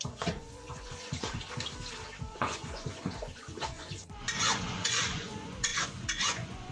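Lettuce leaves being washed in a plastic basin under a running tap, with splashing and knocks against the basin and the stainless steel sink. About halfway through this gives way to peanuts being stirred in hot oil in a wok: a hiss with the metal spatula scraping and clattering against the pan.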